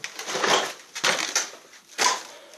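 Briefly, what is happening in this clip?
Footsteps crunching and scraping over debris on a floor, with scattered knocks and clicks.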